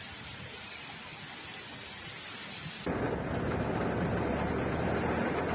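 Steady hiss of heavy storm rain. About two and a half seconds in it cuts to a louder, deeper rushing noise of floodwater pouring down a street in the storm.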